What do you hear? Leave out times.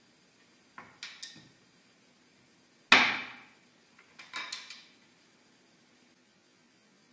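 Pine drawer front knocked by hand against the drawer box.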